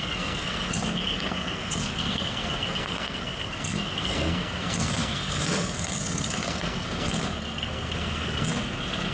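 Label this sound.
truck engine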